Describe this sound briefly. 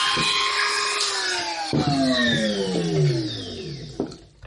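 A handheld rotary tool spins up with a rising whine and runs steadily, its pitch sagging slightly as it cuts a hole in an ABS plastic project box.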